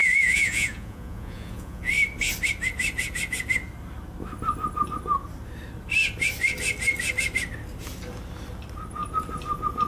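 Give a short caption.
Cockatiel chirping and whistling: three loud warbling calls, with two quieter, lower trilling calls between and after them.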